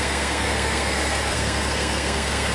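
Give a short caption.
The sawmill's stationary engine running fast.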